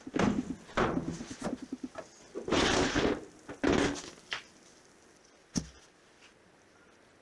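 Oven door and metal baking pan knocking and clattering: a few sharp knocks and a rattling scrape, then one low thump a little after five and a half seconds in as the pan is set down on a wooden tabletop.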